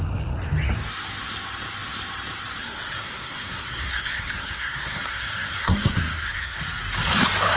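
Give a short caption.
A wood fire burning with a low rumble and a few crackles. After a cut, short knocks, rustles and noisy bursts of a large cauldron, its foil and lid being handled.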